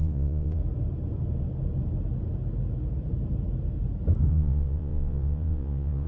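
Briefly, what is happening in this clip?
Steady low rumble of road and tyre noise inside a car's cabin at highway speed.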